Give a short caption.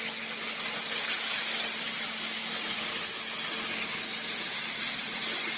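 High-pressure waterjet cutting 40 mm aluminium honeycomb with a 5-axis bevel head: a steady loud hiss, strongest in the treble, over a faint low steady hum.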